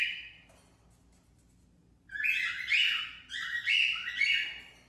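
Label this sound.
cockatiel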